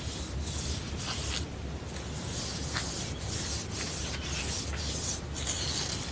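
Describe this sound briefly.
Palm sweeping dry white powder across the bottom of a clear plastic tub.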